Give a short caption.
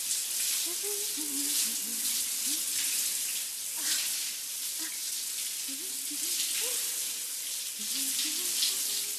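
Shower running: water spraying and splashing steadily onto a tiled shower floor.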